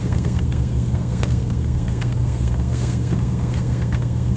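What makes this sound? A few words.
tablet typing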